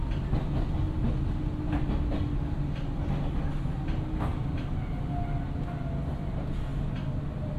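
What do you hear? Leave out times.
Nankai electric train braking as it runs into a station: the traction motor whine falls steadily in pitch as the train slows, over a steady wheel-on-rail rumble with scattered clicks from rail joints.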